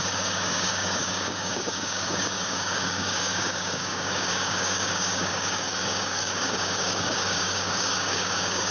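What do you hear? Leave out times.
Air-ambulance turbine helicopter idling on the ground with its main rotor turning: a steady engine and rotor din under a constant high-pitched turbine whine.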